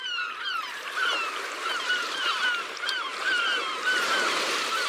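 A flock of birds calling, many short rising-and-falling calls overlapping at several a second.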